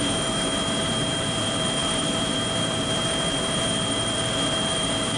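Helicopter in flight heard from inside the cabin: a loud, steady engine and rotor drone with several constant high-pitched whines over it. It cuts off suddenly at the very end.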